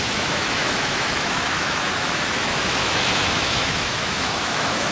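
Ocean surf breaking and washing over the shore, a steady rush of churning water.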